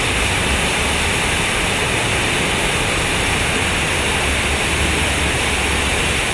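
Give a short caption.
Water from a large sculptural fountain (San Francisco's Vaillancourt Fountain) pouring from its concrete tubes and splashing into the pool: a steady rushing noise.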